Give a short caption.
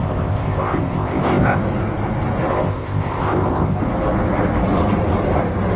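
Steady outdoor rumble of background noise, like distant traffic or wind on the microphone.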